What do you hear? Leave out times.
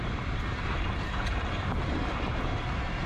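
Wind rushing and buffeting over the microphone while riding an electric dirt bike over desert dirt, with tyre noise and small ticks of grit.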